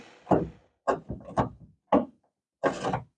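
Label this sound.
drill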